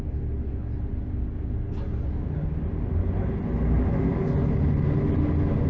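Mercedes-Benz O405 city bus's diesel engine running, heard from inside the passenger cabin during the ride, with a steady engine hum and road noise that grow louder about halfway through.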